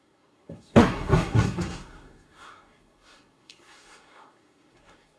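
Two 29 kg cast-steel kettlebells coming down onto a mat-covered floor: a heavy thud about half a second in, then a quick cluster of knocks and clanks dying away. Quieter knocks and shuffling follow.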